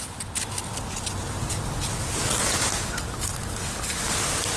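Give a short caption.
Close-miked handling noise from altar vessels being moved and touched.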